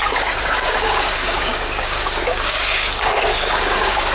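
A paddle stroking through river water, with trickling and splashing, loudest about three seconds in. Birds chirp faintly in the background.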